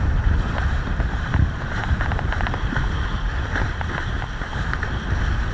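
Wind buffeting the microphone of a rider-mounted action camera, over the hiss and irregular slapping of a kiteboard planing across choppy water.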